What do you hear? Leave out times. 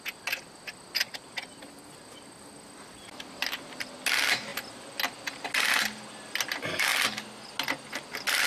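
Lug nuts clicking and clinking as they are spun onto the wheel studs by hand.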